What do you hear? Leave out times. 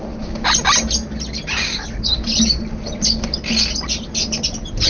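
A flock of small aviary birds (budgerigars, lovebirds and finches) chirping and chattering without pause.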